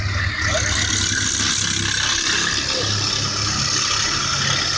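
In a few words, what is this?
go-kart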